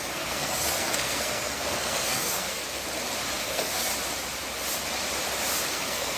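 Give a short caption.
Swollen river in flood after heavy rain, fed by water released from a reservoir: a loud, steady rush of turbulent water churning through its channel.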